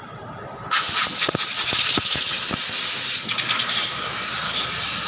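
A loud, steady hiss sets in suddenly about half a second in and carries on, with a few light metallic clicks over it from the timing chain links being handled.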